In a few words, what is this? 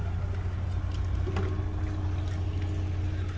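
engine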